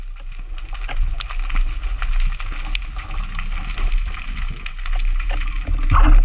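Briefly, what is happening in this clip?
Underwater sound picked up by a camera in a waterproof housing: a steady watery rush and gurgling over a low rumble, dotted with many small clicks.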